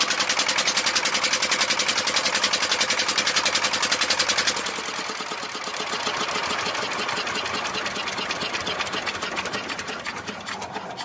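8 hp single-cylinder diesel engine running with a rapid, even firing beat. It drops in level about four and a half seconds in and fades near the end.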